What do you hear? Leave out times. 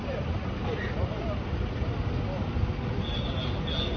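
Street noise of idling vehicle engines with people talking in the background.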